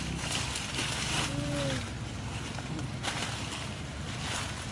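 Wind rumbling and buffeting on the microphone outdoors, with a steady low hum underneath and a brief faint tone about one and a half seconds in.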